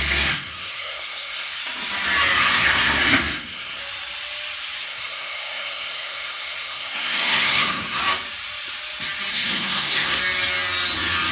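Angle grinder working in bursts: about four loud stretches of grinding, a second or more each, with the motor's lighter whine rising and then holding steady in between.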